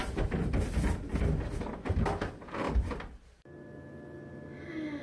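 Irregular footsteps and knocks of a phone being carried, as someone walks to and down a carpeted staircase. About three seconds in they cut off abruptly, and a steady electrical hum with a few faint thin tones follows.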